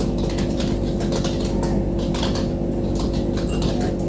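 Computer keyboard typing: an irregular run of quick key clicks, over a steady low electrical hum.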